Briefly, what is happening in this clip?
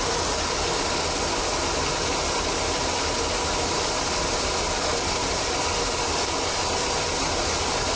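Bizon Z056 combine harvester running steadily while its unloading auger pours grain into a steel trailer: a constant machine drone mixed with the hiss of falling grain.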